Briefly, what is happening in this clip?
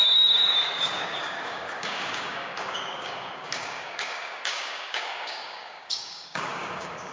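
Indoor volleyball rally echoing in a large sports hall: repeated sharp slaps of the ball on hands and arms, shoe squeaks and players' shouts.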